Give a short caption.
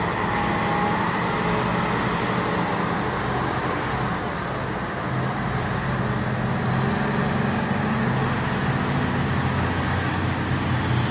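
Diesel engine of an International 9400i semi tractor running as the loaded tractor-trailer drives past, a steady engine drone over tyre and road noise.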